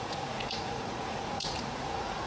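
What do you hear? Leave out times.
A few light, sharp clicks and ticks from wires and a small plastic connector being handled against a hard plastic RC truck body shell, spaced irregularly over a faint steady hum.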